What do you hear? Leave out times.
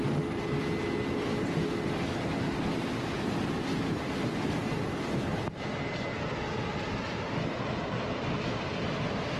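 Case IH combine with a corn head harvesting standing corn.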